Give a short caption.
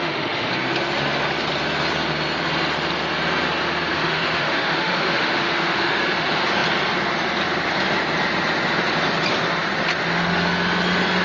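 Old truck's engine running as it drives, heard from inside the cab. The engine note rises and drops several times.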